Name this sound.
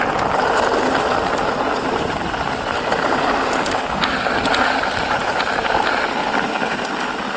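mountain bike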